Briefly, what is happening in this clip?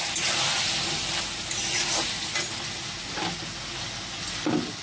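Vegetables frying in curry masala in a kadai, with a steady sizzle while a metal spatula stirs and scrapes them.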